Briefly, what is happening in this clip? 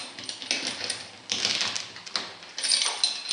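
Rubber tread being ripped off an Omskshina OI-25 truck tyre with long-handled pincers, the steel pincers and their chain clinking and rattling. The sound comes in irregular bursts with short pauses as each pull is taken.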